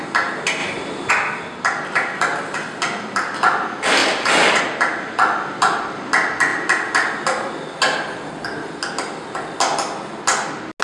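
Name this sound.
hand clapping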